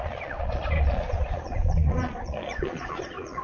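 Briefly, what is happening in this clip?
Wild birds calling at a waterhole.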